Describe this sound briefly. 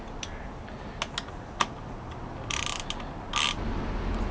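Hand work on motorcycle handlebar controls and a plastic handguard: a few sharp separate clicks.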